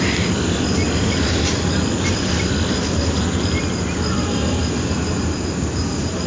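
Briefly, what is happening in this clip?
Crickets chirping steadily behind a low hiss.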